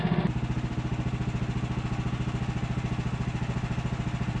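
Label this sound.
engine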